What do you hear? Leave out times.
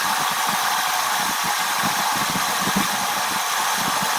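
Metal lathe running while its cutting tool cuts a groove into a spinning steel bar.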